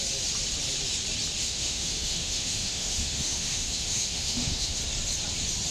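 A large flock of birds chirping together in a dense, unbroken chorus of many overlapping high chirps.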